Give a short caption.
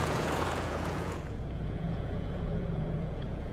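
Off-road SUVs driving past on a gravel track: tyres crunching over stones with engines running.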